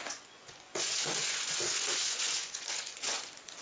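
Clear plastic packaging crinkling and rustling as it is handled inside a cardboard box. It starts about a second in and goes on for a couple of seconds.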